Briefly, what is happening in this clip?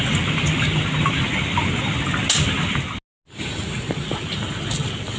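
Steady rushing outdoor noise.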